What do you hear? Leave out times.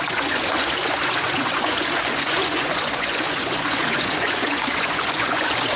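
Shallow rocky stream flowing over and between boulders: a steady rush and splash of running water.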